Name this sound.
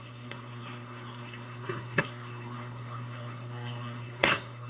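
cocktail shaker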